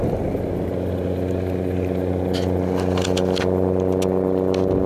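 A steady engine drone that grows slightly louder, with a few light clicks a little past the middle.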